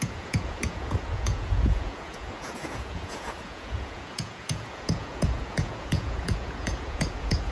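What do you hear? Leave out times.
Light, sharp taps with a dull thump under each, coming in two runs.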